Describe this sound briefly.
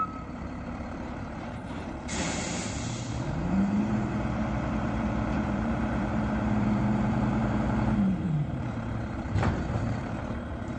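Mack LR front-load garbage truck.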